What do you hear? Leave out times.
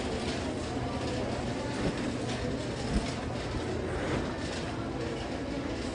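Metal shopping cart rolling across a hard store floor, its wheels and wire basket rattling steadily.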